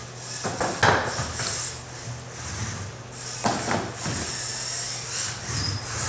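LEGO robot driving across a competition mat: its electric motors and gears whir with a steady low hum and a hiss that comes and goes. Two clattering knocks come about half a second in and again about three and a half seconds in.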